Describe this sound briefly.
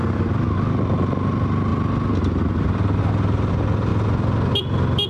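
Bajaj Pulsar NS200's single-cylinder engine running steadily under way.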